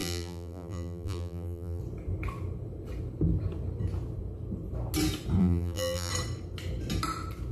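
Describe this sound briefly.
A metal spoon clinking and scraping against a plate as food is scooped up, in scattered bunches of sharp clinks, over a steady low hum.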